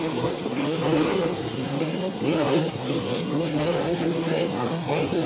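A field of motocross bike engines revving together on the start line, throttles blipped over and over in many overlapping, rising bursts of pitch.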